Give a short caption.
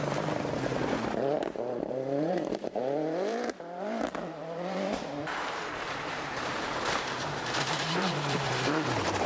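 Rally cars driven hard on a gravel forest stage, one after another.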